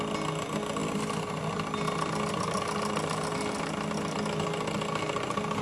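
Electric hand mixer running steadily, its motor giving an even buzzing whine while beating the cake cream.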